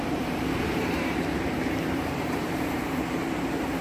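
The inflatable air dancer's electric blower fan runs steadily, a constant hum over a rush of air.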